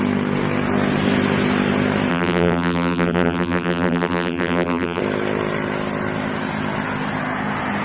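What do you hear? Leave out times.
Road and traffic noise heard from a moving bicycle.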